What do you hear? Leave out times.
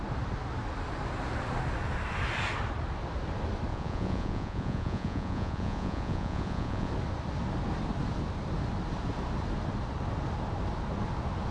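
A car driving along a road: steady engine, tyre and wind noise.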